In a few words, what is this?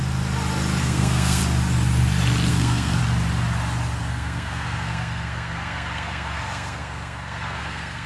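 engine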